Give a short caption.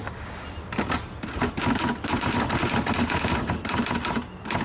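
1958 Royal FP manual typewriter being typed on at moderate speed: rapid keystrokes clacking.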